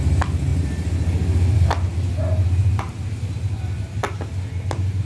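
Silicone pop-it fidget toy bubbles being pressed in with a finger, giving five short, sharp pops a second or so apart, over a steady low hum.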